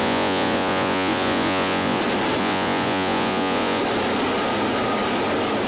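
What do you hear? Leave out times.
Boeing 777-300ER's twin GE90 turbofan engines at taxi power as the airliner rolls along the runway: a steady jet rush with a faint whine, fading slowly as it moves away.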